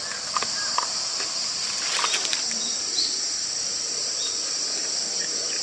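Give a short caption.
Autumn insects chirring in a steady high chorus.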